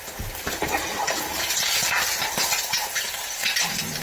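Spatula clicking and scraping against a frying pan as food is stirred: irregular taps of varying loudness over a faint hiss of frying.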